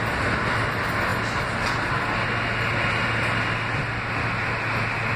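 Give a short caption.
Inside an R160B subway car running on the rails: a steady rumble and hiss of the wheels and car, with a low motor hum.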